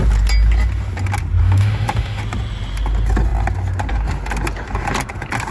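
Plastic console trim around a Mazda 3's gear shifter being pried and pulled loose by hand: a sharp knock just after the start, then scattered clicks and knocks. A low rumble of handling noise on the phone's microphone runs under the first four seconds or so.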